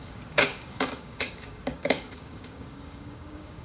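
A few sharp, short clicks and knocks, about five in the first two seconds, as a hard plastic transducer mount bracket is handled and fitted against a boat's transom.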